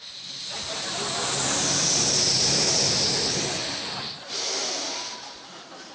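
A man making a long, loud hissing 'shhh' with his mouth into a microphone, imitating a barbecue fire hissing out as it is doused. The hiss swells over the first two seconds, breaks off briefly about four and a half seconds in, and then goes on more softly.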